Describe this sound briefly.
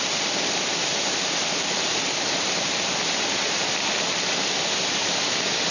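Waterfall.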